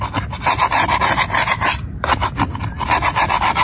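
Metal spatula scraping cooked-on burger residue off the anodized aluminum Banks Fry-Bake pan in quick, repeated strokes, with a short break about two seconds in. The residue scrapes away easily.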